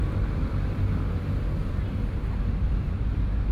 Renai Road, Da'an District - Walking through the partition Island
Walking through the partition Island, Traffic noise